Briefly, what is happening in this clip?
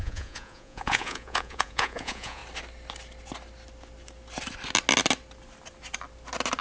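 Small cardboard product box being handled and its lid worked off: a run of light scrapes, clicks and rustles.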